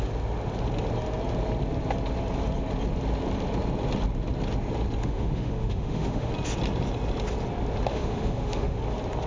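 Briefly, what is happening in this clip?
Car driving on a gravel road, heard from inside the cabin: a steady low rumble of engine and tyres on loose gravel.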